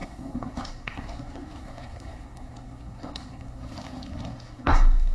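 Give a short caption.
Sipping a drink through a straw, with faint wet mouth sounds and small clicks.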